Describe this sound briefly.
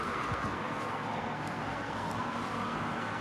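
Emergency vehicle siren wailing.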